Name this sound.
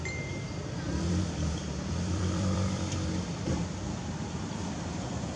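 vehicle engine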